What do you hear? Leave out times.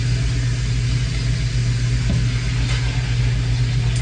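Steady low hum of a kitchen range hood fan.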